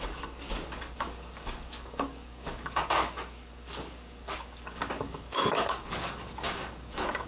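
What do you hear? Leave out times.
Metal parts of a small bench vise clinking and clattering as they are handled and fitted together by hand.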